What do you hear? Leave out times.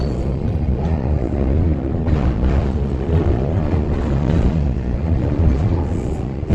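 Freight train of autorack cars rolling past at close range: a steady rumble of steel wheels on rail, broken by clicks of the wheels.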